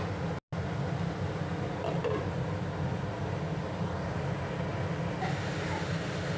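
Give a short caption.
A steady low hum under the simmering of a pan of vermicelli upma, with about eight short sharp knocks and clinks of cookware scattered through.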